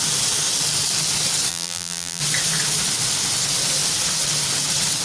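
Diced ridge gourd frying in hot oil in a kadhai, a steady sizzling hiss.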